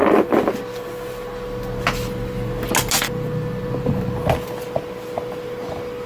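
Handling of a CRT TV's circuit board as it is turned over: a loud noisy rustle at the start, then a few sharp clicks and knocks, over a steady faint hum.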